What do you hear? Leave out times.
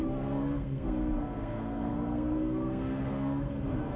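8th-generation Honda Civic Si's 2.0-litre i-VTEC four-cylinder with a Mishimoto short ram intake, Megan Racing header and DC Sports axle-back, heard from inside the cabin under hard acceleration.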